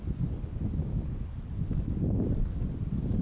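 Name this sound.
footsteps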